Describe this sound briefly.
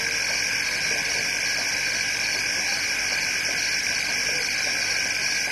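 Steady night-time chorus of calling frogs and insects, a continuous high trilling with no breaks or changes.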